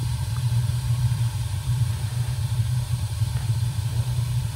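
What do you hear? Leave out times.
Atmospheric gas burners of a Lennox Conservator G12E natural draft furnace firing steadily: an even low rumble with a soft hiss of the flames.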